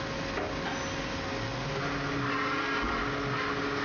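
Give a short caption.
CNC milling machine running with a steady mechanical whine and hum.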